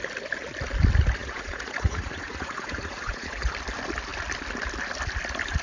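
Shallow creek trickling faintly over rocks, with a few low bumps about one and two seconds in.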